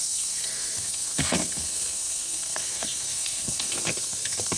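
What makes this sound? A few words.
wood knocks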